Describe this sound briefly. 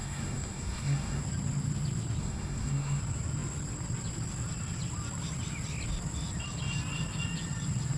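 Rural outdoor ambience: scattered short calls from birds and chickens over a steady low rumble.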